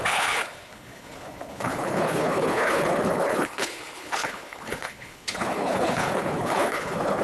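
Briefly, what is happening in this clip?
Skateboard wheels rolling over concrete, broken again and again by sharp clacks and thuds of the deck hitting the ground as tricks are popped and landed.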